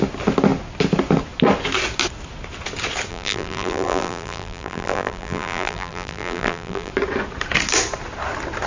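A cardboard gift box and its ribbon being handled: the ribbon is untied and slid off, with rustling, light taps and clicks. There is a sharper swishing stroke about one and a half seconds in and another near the end.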